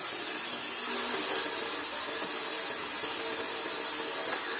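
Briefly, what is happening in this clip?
Large bandsaw running and cutting planks.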